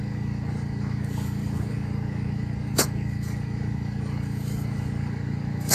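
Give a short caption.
A shovel digging into loose sandy soil.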